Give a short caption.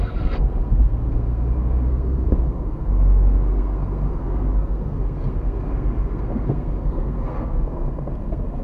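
Car driving through town heard from inside the cabin.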